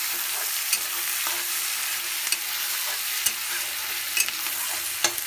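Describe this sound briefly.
Sliced onions sizzling in hot mustard oil as they fry toward golden brown, stirred with a metal spatula. The spatula scrapes and clicks against the pan now and then.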